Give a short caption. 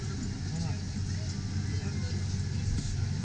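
Low steady hum of a Boeing 737-800 cabin at the gate during boarding.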